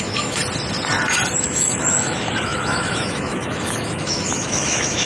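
Birds calling over a steady outdoor hiss, with a few faint clicks near the end.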